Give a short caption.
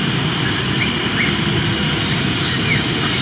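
Steady outdoor background.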